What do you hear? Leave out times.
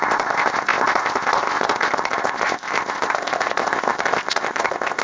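Crowd applauding, a steady patter of many hand claps with no let-up.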